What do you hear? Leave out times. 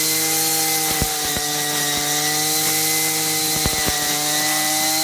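Brush cutter with a four-wing nylon trimmer head running at high speed and cutting weeds.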